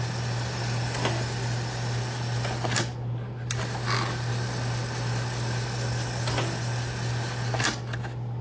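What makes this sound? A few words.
floppy drive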